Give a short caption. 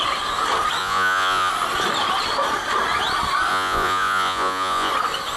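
Several Traxxas Slash short-course RC trucks racing, their electric motors and gears whining and rising and falling in pitch with the throttle. A few sharp knocks come from the trucks landing and hitting the track.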